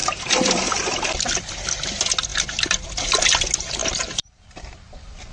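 Water splashing and trickling as fresh ginger is washed by hand in water. The sound is full of small knocks and cuts off suddenly about four and a half seconds in, leaving a faint background.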